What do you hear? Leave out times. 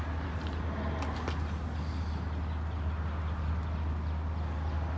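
A vehicle engine idling steadily, a low even hum that holds through the whole stretch.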